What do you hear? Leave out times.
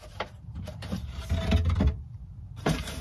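An antenna mast being pushed up and handled among wooden attic rafters: several sharp knocks with scraping and rustling between them.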